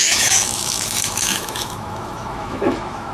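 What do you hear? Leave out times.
Metal garlic press crushing a garlic clove.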